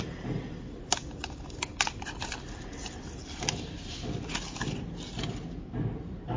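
Protective wrap being peeled and torn off a small power adapter: a quick run of crackles and sharp clicks, densest in the middle, with light handling noise around them.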